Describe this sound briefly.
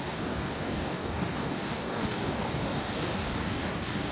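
Muddy flash-flood water rushing in a torrent.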